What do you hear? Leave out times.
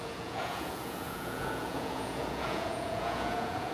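São Paulo Metro train moving along the platform, with electric motor whine rising and falling in pitch and wheels squealing on the rails.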